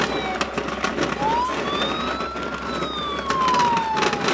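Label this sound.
siren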